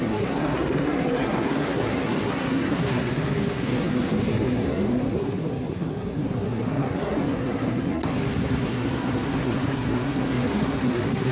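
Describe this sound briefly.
Ocean surf breaking and washing up a cobble beach, with wind buffeting the microphone.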